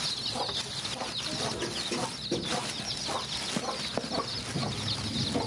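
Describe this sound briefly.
A brood of chicks cheeping constantly in many overlapping high peeps, with the rustle and knock of plastic bags and a plastic tub being handled.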